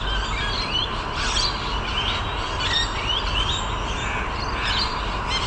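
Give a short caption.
Birds chirping.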